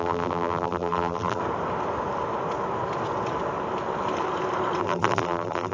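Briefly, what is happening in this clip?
Rad Power Bikes RadRover 5 e-bike riding along steadily: the geared rear hub motor's even whine over the rush of tyres and wind.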